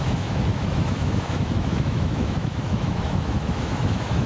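Strong gale-force storm wind buffeting the microphone in a loud, steady low rumble, over choppy, whitecapped lake water.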